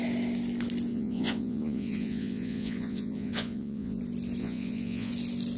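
Foam slime full of tiny foam beads being squished, pressed flat and pulled apart by hand, giving faint crackling and tearing sounds. A steady low hum runs underneath.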